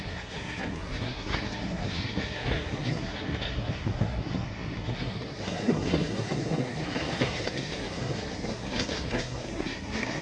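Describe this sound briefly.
Wooden sled's runners scraping and rumbling over packed snow on a fast downhill run, with wind buffeting the microphone.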